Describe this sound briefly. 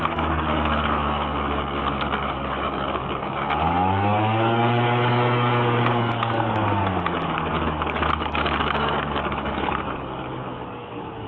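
Engine of a small old vehicle heard from inside the cab, pulling under load on a hill climb, its pitch stepping down and rising again with throttle and gear changes.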